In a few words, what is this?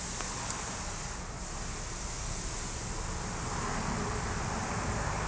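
traffic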